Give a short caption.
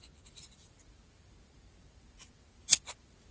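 Paper craft band being handled and split lengthwise into a narrow three-strand strip.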